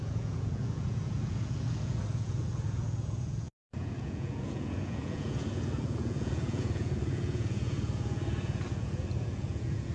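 Steady low drone of an idling motor vehicle engine, which cuts out completely for a moment about four seconds in.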